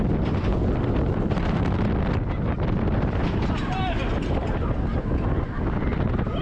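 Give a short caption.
Loud wind noise on the microphone of a rider on a moving B&M hyper roller coaster, with riders' screams and shouts rising over it several times.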